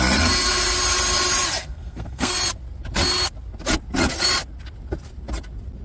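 Cordless drill-driver backing screws out of a metal computer-style case: one run of about two seconds, then four short bursts of the motor. A few light clicks follow near the end.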